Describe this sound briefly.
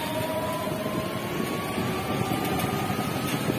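Motorbike riding through traffic, its engine whine rising steadily in pitch as it picks up speed, over wind buffeting the microphone and road noise.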